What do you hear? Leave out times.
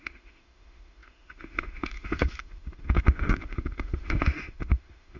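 Dry branches and tall dry grass rustling and crackling against clothing and a body-worn camera as someone pushes through dense scrub. It comes in uneven bursts with sharp snaps and twig clicks, and low rubbing rumbles on the microphone.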